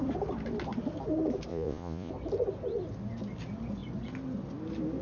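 Several domestic pigeons, Pakistani flyers, cooing in their loft: many short, overlapping low coos that rise and fall.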